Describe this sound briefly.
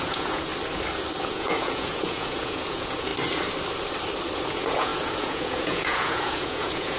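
Thick tamarind paste (puli kaichal) bubbling and sizzling in oil in an iron kadai, stirred with a metal ladle.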